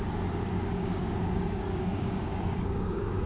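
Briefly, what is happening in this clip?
Combine harvester running steadily in the field, a constant engine and machinery hum with a hiss of working parts over it.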